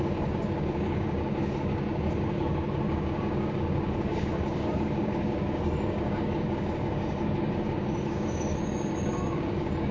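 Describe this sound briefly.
A Cummins ISL9 inline-six diesel engine of a transit bus running steadily, heard from inside the bus, its pitch holding level with no revving or gear changes.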